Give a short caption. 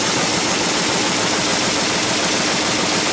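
W+D 527 envelope-folding machine running.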